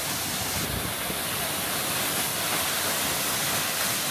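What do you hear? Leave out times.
Waterfall pouring into a pool: a steady, loud rush of falling water.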